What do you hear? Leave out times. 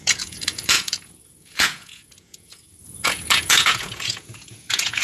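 Plastic model truck pieces cracking, snapping and scraping under stamping feet in flip-flops, in spells of crackling with many sharp snaps.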